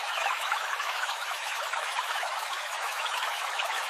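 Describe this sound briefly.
Steady trickling of running water, a stream's continuous splashing and dribbling.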